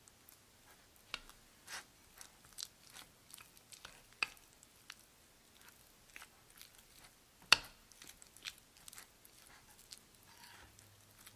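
Metal spoon stirring jam into oatmeal in a ceramic bowl: faint, scattered scrapes and clicks, with one sharper clink of the spoon on the bowl about seven and a half seconds in.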